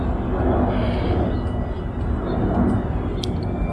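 Outdoor background noise: a steady low rumble with a few faint brief ticks.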